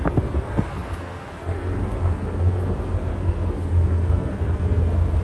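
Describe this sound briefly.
Running electric stand fans blowing air into the microphone.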